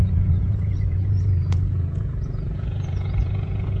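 Low, steady rumble of wind on the microphone in an open field, with a few faint high chirps and one faint click about one and a half seconds in.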